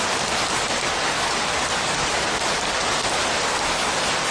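Steady rain falling, a constant hiss with scattered sharp drop impacts ticking through it.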